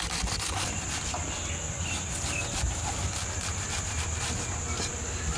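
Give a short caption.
Large kitchen knife shredding cabbage on a wooden chopping block.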